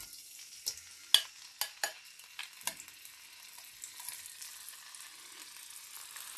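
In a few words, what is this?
wok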